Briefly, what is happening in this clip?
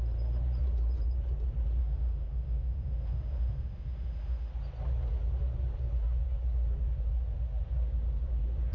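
Off-road vehicle driving on a rough trail: a steady, heavy low rumble of engine and drivetrain.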